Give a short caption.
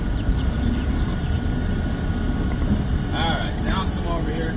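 Steady low rumble of a concrete mixer truck's diesel engine running.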